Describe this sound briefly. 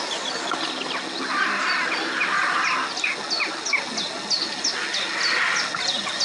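Wild birds singing and calling in a chorus, with rapid high chirps and trills going on throughout, over a faint steady low hum.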